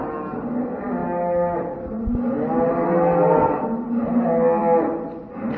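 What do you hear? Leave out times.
Cattle mooing over and over, several long calls overlapping one another.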